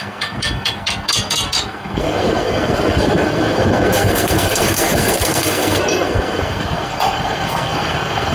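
Stick (arc) welding on a steel tie rod end. It opens with a quick run of sharp clicks for about two seconds, then the arc crackles and sizzles steadily.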